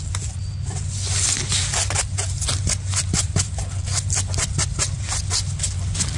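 A small brush flicking dirt off a porcini cap in quick, short strokes, several a second, after a knife scrapes the stem.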